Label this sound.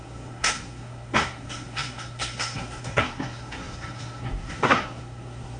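hands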